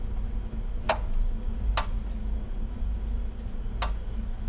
light snow, drops, creaky doors
Maribor, Slovenia, 18 January 2013